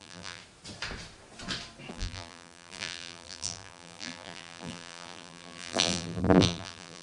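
Scattered light clicks and knocks of eating utensils against dishes and takeout containers at a table, with a louder clatter and scrape about five and a half to six and a half seconds in as a spoon scoops from a bowl.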